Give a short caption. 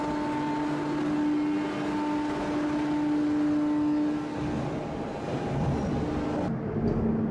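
Hot ring rolling mill running: a steady machine hum over a wide hiss of water spraying onto the glowing steel ring.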